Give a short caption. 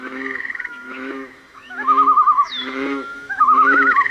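A chorus of frogs croaking in short, repeated pulsed calls, with higher trills and a few sharply falling whistled calls from other frogs or birds over them.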